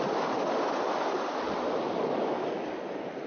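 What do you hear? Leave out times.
Sea waves breaking and washing up a sandy beach.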